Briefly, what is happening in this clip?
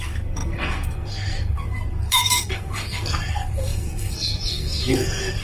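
A metal spoon clinking against a glass bowl a few times.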